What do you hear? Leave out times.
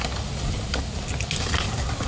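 Calamansi being picked by hand: faint scattered clicks as fruit stems snap and small fruits drop into a paper bag, with light rustling of leaves.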